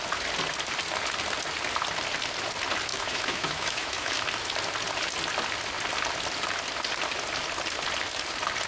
early morning, Rain sound, Many leaves on the ground
Zoom H2n MS+XY
14 September 2016, 05:59